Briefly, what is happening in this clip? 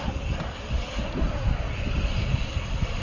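Bike tyres rolling and carving on a concrete skatepark bowl, heard as a steady low rumble with a few short knocks.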